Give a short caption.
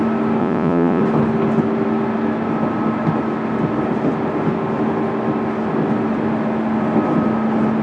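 Running sound inside a JR East 205-series electric motor car, heard at a steady speed: the MT61 traction motors and gearing whine at an even pitch over wheel and track noise.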